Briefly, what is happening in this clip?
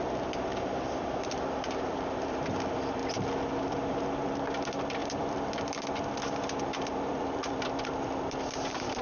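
Inside the cabin of a SsangYong All New Rexton on the move: a steady low engine and road hum.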